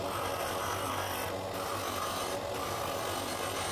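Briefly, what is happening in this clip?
Disc sander running with a steady low hum while a dark-wood ring with a brass centre is pressed against the abrasive disc.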